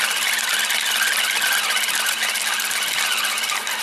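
Fishing reel being cranked to bring in a hooked fish: a steady, rapid mechanical ticking whirr of the reel's gears, with a faint steady hum underneath.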